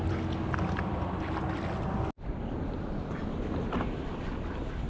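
Strong wind buffeting the microphone over choppy open water, with a faint steady hum under it for the first two seconds. The sound drops out for an instant about two seconds in, then the wind rumble carries on.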